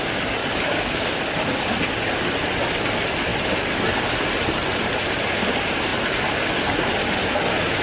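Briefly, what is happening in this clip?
Small mountain waterfall pouring over rock: a steady rush of falling, splashing water.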